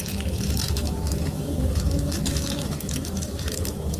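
Clear plastic piping bag crinkling as fingers squeeze and pull at it, with scattered small clicks of beads dropping into a glass dish, over a steady low hum.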